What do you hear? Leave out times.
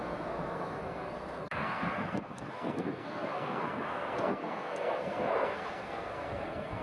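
Jet airliner engines running as the aircraft taxi.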